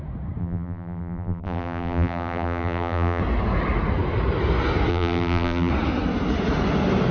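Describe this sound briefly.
Jet airliners on final approach passing low overhead.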